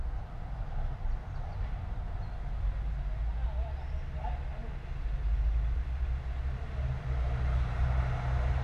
all the mornings of the ... - jul 24 2013 wednesday 07:08
Maribor, Slovenia, 24 July 2013